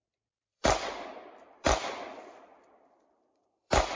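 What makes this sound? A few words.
pistol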